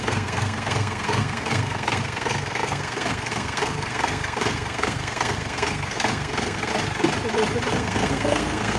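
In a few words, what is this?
jeep engine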